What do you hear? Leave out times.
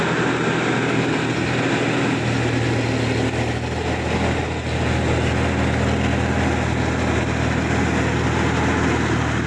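Sonalika DI 50 tractor's diesel engine running steadily under load as its rotary tiller churns wet mud in a flooded field.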